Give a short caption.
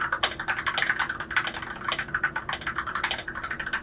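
Fast typing on a Gamakay LK67 mechanical keyboard, a plastic-cased board with an aluminum plate, fitted with factory-lubed Gateron Silver two-stage linear switches: a dense stream of keystroke clacks.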